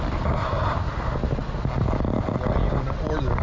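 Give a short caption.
Low steady rumble of a car running at low speed.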